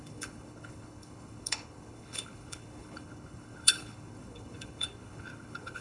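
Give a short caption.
Sporadic light clicks and scrapes of electrical wire and fingers working against metal parts as wires are fished through a tight spot on a motorcycle.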